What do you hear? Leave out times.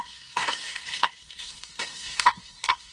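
Diced Spam frying in vegetable oil in a cast iron Dutch oven: a steady sizzle, broken by the knocks and scrapes of a utensil stirring against the pot.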